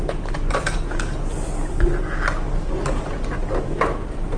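Light clicks and taps of thin wooden panels being handled and slotted together, with a sharper knock about two seconds in.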